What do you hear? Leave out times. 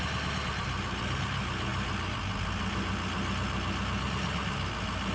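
Dually pickup truck's engine running steadily at low speed as the truck creeps up onto a trailer.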